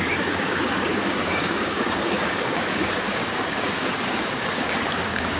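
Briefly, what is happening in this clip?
Steady rush of a shallow stream running over its rock bed.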